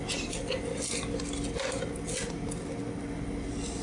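A few light clicks and taps of a plastic toy slinky's coils as it is handled and set on top of a stack of cardboard boxes, spread over the first two and a half seconds.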